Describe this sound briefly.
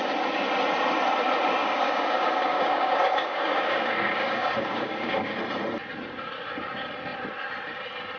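Coaches of a passenger train rolling past.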